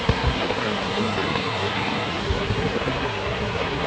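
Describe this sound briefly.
Strong storm wind as a tornado passes at a distance: a steady, dense rush of noise, with gusts buffeting the phone's microphone.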